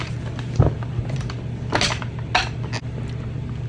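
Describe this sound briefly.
Mouth sounds of someone working a hot candy: scattered small clicks and smacks.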